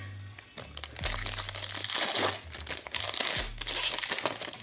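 Foil wrapper of a hockey card pack being torn open and crinkled by hand, a dense crackle that starts about a second in and runs until near the end.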